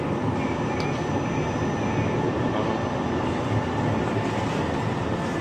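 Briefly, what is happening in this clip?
Light-rail tram (CAF Urbos) running along its tracks, heard from inside the passenger cabin.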